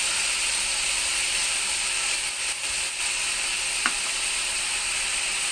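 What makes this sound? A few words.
frying bacon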